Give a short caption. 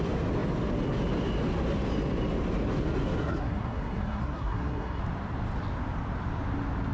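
An elevated subway train, the 7 line, runs loudly overhead on the steel elevated structure.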